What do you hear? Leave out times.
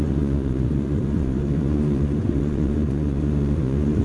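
Boeing 737-800's CFM56-7B jet engines and rushing airflow heard from inside the passenger cabin during the climb after takeoff: a steady, loud, low drone.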